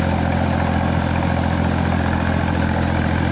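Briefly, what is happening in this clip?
Iseki 3510 tractor's diesel engine running steadily under load as it drags a leveling board through flooded paddy mud on cage wheels.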